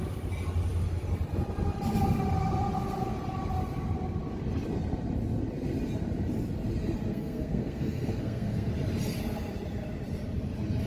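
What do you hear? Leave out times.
Freight train with diesel locomotives approaching and passing.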